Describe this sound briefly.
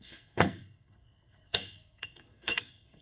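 Old cast-iron Stanley Bailey No. 4 hand plane being taken apart on a wooden workbench: a string of separate metal clinks and knocks as the body, lever cap, blade, chipbreaker and screws are handled and set down on the wood.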